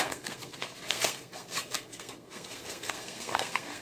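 Paper mailer envelope being handled and opened: irregular crinkling and rustling of stiff kraft paper, with scattered sharp crackles.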